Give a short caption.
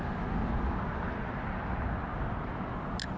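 Steady low outdoor rumble and hiss.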